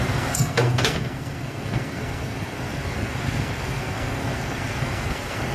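Steady hum and noise of factory machinery running, with a few sharp clicks about half a second in.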